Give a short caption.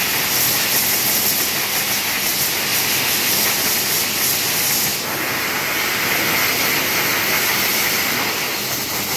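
Airforce stainless-steel hand dryer running: a loud, steady rush of air over a low motor hum.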